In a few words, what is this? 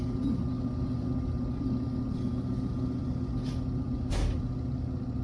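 potter's wheel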